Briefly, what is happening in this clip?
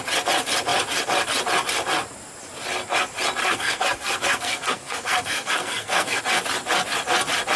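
A saw cutting bamboo in quick, even strokes.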